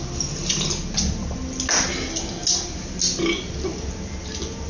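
Close-up eating sounds: a sip of soup broth from a bowl, then lip smacks and chewing, with a few short sharp smacks about two and three seconds in.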